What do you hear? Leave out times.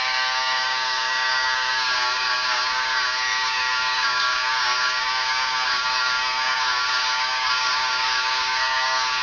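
Electric hair clippers running with a steady buzz while cutting line designs into short hair.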